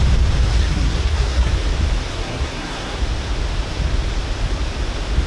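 Steady hiss with a low, uneven rumble, typical of wind on the microphone, easing a little about two seconds in.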